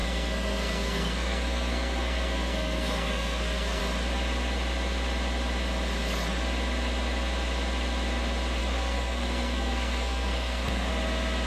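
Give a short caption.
Diesel engine of a compact track loader running steadily.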